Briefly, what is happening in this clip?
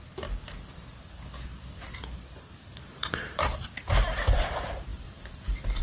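Trading cards being handled in the hands: scattered small clicks and taps as cards are shuffled through a stack.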